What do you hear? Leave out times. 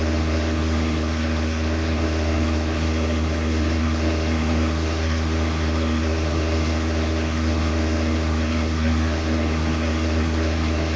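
Engine of a deck water pump running at a steady speed, with the hiss of a high-pressure water jet washing oyster seed shell overboard.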